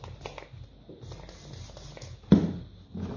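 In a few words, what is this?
sandpaper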